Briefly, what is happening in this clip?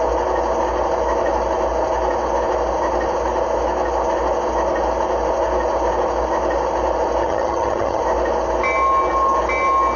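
An HO scale Athearn Genesis AC4400CW's Tsunami 2 sound decoder plays the locomotive's GE diesel idling steadily through the model's small speakers.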